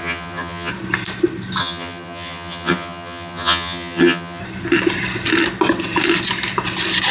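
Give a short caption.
Close-up crunching and chewing of microwaved Argo cornstarch chunks, in irregular crackly bursts with sharp snaps.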